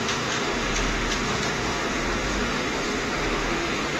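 Steady faint background hiss with five faint light clicks in the first second and a half.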